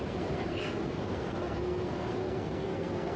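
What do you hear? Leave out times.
Steady noise of a busy city street: a constant rumble of traffic.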